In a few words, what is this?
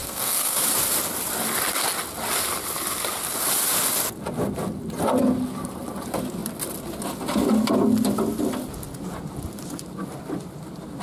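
rustling debris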